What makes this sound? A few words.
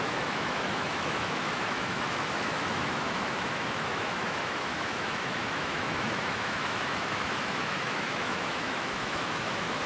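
boat water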